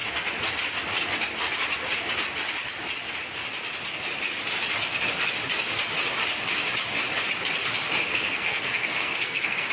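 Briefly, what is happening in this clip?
Jacquard power looms running together in a continuous, dense mechanical clatter.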